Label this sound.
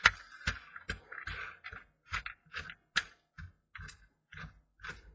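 coil-winding jig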